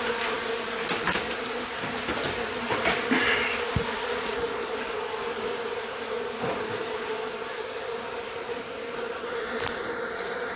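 Honeybees buzzing in a steady, even hum around opened hive frames. A few sharp knocks from the wooden frames being handled break in, the loudest near the end.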